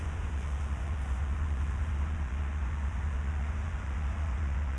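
A large vehicle engine running steadily: a deep, even rumble, with an even hiss above it.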